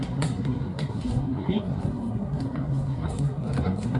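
A plastic spoon stirring slime in a glass bowl, with scattered light clicks and scrapes of the spoon against the glass.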